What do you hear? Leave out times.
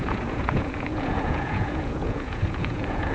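Mountain bike rolling over a loose gravel road: tyres crunching on stones and the bike rattling in a dense run of small clicks, over a low rumble of wind on the microphone.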